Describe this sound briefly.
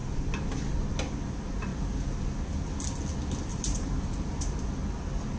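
Bread slice frying in ghee in a nonstick frying pan: scattered sharp pops and ticks.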